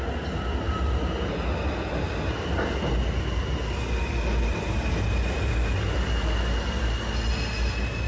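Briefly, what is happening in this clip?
New York City subway train entering the station on the near track.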